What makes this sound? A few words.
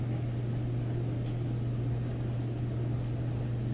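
machine hum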